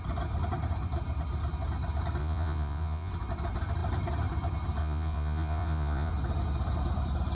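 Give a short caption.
DeLorean DMC-12's V6 engine running steadily at idle, its first run after sitting unstarted for about three months.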